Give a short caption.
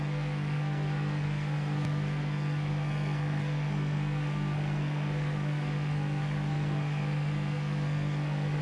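Rolled-ice-cream machine's refrigeration compressor running with a steady low hum.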